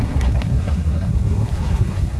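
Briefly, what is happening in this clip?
Steady low rumble of open-air noise over water, with scattered short splashes and knocks from the paddles and poles of a small wooden canoe being worked through the water.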